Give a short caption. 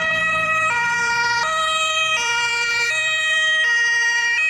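Traffic noise.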